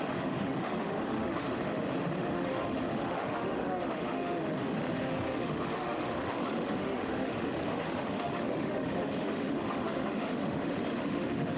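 Long CN mixed-freight manifest train passing close by: the steel wheels of the freight cars run on the rails with a loud, steady rumble.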